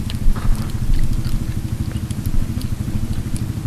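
An engine running steadily in the background, a low even hum, with scattered light clicks of a fork on a plate and chewing over it.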